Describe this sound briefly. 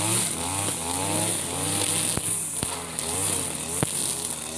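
Backpack two-stroke brush cutter running as it cuts tall grass, its engine pitch rising and falling over and over as the head bogs into the grass and frees up again.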